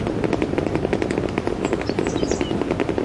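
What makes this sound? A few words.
suitcase wheels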